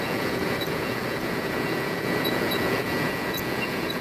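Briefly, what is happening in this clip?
Milling machine running a boring head, finish-cutting the internal bore of a metal part: a steady machine noise with a thin, steady whine.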